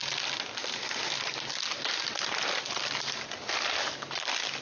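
Plastic snack bags crinkling and rustling as they are handled and lifted out of a plastic shopping basket: a dense, irregular run of crackles with no pause.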